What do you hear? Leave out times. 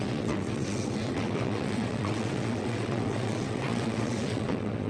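Steady running noise heard from inside the cab of a Pakistan Railways HGMU-30R diesel-electric locomotive, with the wheels clattering over the rails of a steel truss bridge.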